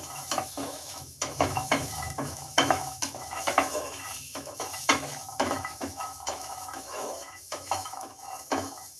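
Wooden spatula stirring and scraping peeled garlic cloves around a nonstick frying pan, the cloves lightly roasting to take away their raw taste. Irregular clicks and scrapes, about two or three a second, as the cloves tumble against the pan.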